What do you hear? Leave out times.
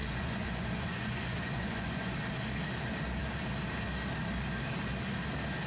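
Freight train of tank cars rolling past close by: the wheels and trucks on the rails give a steady rumble and rolling clatter, with faint steady high-pitched tones above it.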